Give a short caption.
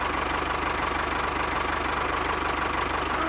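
Tractor engine running steadily.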